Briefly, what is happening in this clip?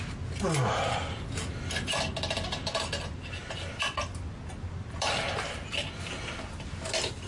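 Metal parts of a microwave oven magnetron clinking and knocking against each other and the workbench as it is taken apart by hand.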